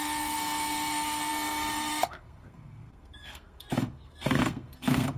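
Hyper Tough cordless drill driving a screw into a door frame, running at a steady high whine for about two seconds and then stopping abruptly as the screw seats. A few short, louder knocks follow about two seconds later.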